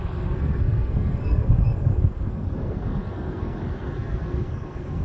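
Wind buffeting the camera microphone over tyre rumble on asphalt as a Gotway MCM5 electric unicycle is ridden uphill at about 19 mph: a rough, gusty low rumble.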